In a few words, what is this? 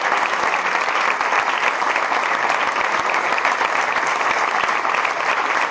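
applause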